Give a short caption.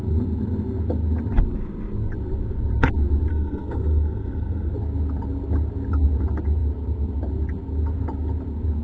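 A motor running steadily with a low rumble.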